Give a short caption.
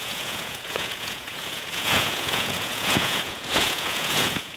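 Pomoly LEO 2 hot tent fabric rustling and flapping as it is pulled open and shaken out.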